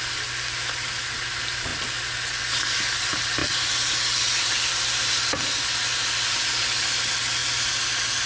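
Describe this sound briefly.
Marinated bonito pieces frying in hot avocado oil in a stainless steel pan.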